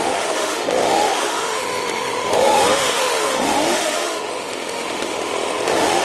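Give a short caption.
Chainsaw cutting through the thick flesh of a giant pumpkin.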